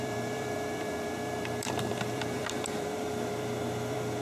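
Steady electrical hum over small-room tone, with a few light clicks about two seconds in.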